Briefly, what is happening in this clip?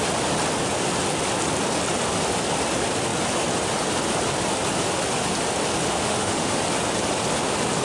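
A stream's fast-flowing water rushing steadily.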